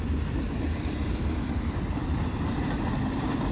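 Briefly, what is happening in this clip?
Air horn of CSX EMD SD40-2 and SD40-3 diesel locomotives sounding a short blast.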